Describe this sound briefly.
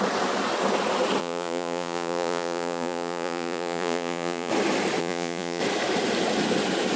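A shallow river running and babbling over rocks and pebbles.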